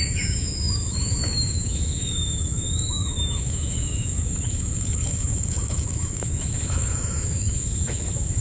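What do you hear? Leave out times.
Waterside mangrove ambience: a steady high-pitched insect trill over a low background rumble.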